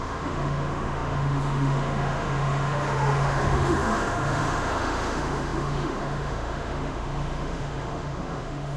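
Street traffic: a vehicle passing, its noise swelling to a peak about three to four seconds in and then fading, over a steady low hum with short breaks.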